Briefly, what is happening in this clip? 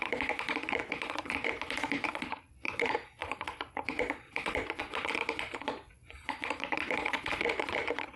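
Typing on a KBD67 Lite R2 mechanical keyboard with stock TKC Banana Split linear switches, a polycarbonate plate, case and plate foam, and SA-profile keycaps. Fast runs of deep, thoccy keystrokes come in bursts, with brief pauses between them.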